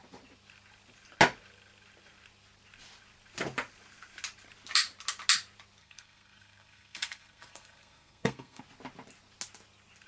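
Clicks, taps and knocks of small metal things handled on a wooden bench: a tin of Sterno gel fuel being closed and set down, and a Mamod solid-fuel tray being pushed in under a model steam traction engine's firebox. The sharpest knock comes about a second in, with a run of quick clicks around the middle.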